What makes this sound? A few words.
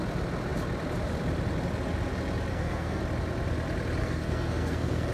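diesel engine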